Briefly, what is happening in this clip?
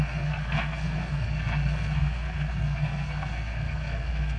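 Wake water churning and splashing close by, with frequent short splashes, over the steady drone of a 90 hp outboard motor pushing a pontoon boat.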